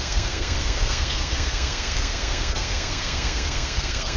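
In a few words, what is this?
rain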